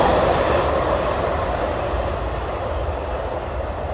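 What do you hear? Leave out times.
Amtrak passenger train's last cars rolling past on the rails.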